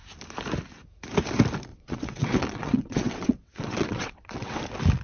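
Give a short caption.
Plastic bags and wrappers crinkling and rustling in a run of short bursts, as hands rummage through a drawer packed with yarn balls and plastic pouches.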